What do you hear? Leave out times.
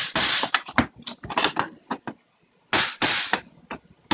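Hammer blows on the metal case and drive mount of a desktop computer, knocking its hard disk drive loose. A quick run of five hard blows.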